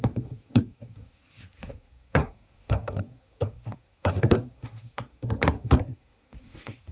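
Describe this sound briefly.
Bars of Palmolive soap knocking and clunking against one another as hands handle and shift a heap of them.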